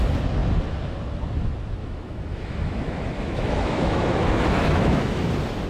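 Sea waves washing onto a beach, one wave swelling and breaking about four and a half seconds in, with wind buffeting the microphone.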